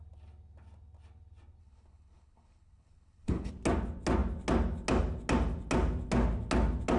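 A red-handled hammer striking the Ford Model A's front steering spindle assembly, about eleven even blows at roughly two and a half a second, beginning about three and a half seconds in. Before the blows there is only faint, quick ticking.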